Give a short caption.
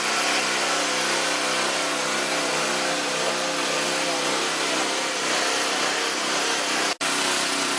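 An engine running steadily at constant speed, with a steady hum of several tones.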